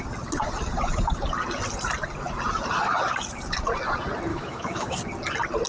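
A wooden paddle dipping and pulling through shallow sea water beside a small outrigger canoe: irregular splashing and dripping, with a few sharp clicks.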